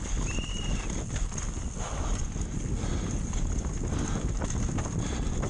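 Mountain bike descending a rocky dirt trail at race speed: knobby tyres crunching over loose stones and the bike rattling and clattering over the bumps, with a short squeak about half a second in.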